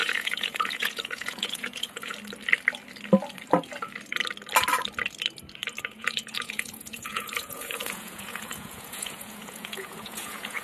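Hot oil in a wok sizzling and crackling as beaten egg is drizzled into it by hand, puffing up into a lacy egg net, with two sharp knocks about three and a half seconds in.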